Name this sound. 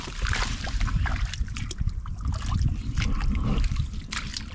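water splashing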